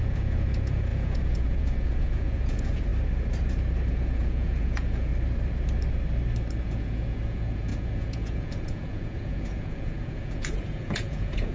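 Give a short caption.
Diesel engine and running gear of an SSP 110 SW ballast regulator, heard from on board as it travels along the track.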